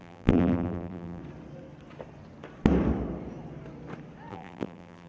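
Two loud booming thumps about two and a half seconds apart, each dying away over about a second, with a couple of fainter knocks between and after them.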